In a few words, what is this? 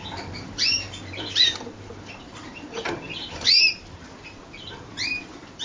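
canary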